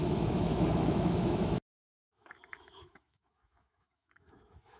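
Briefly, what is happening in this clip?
Steady vehicle engine and road noise heard from inside a slowly moving car.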